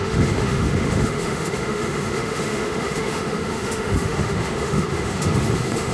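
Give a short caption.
Truck-mounted borewell drilling rig running steadily, a continuous engine-driven machine noise.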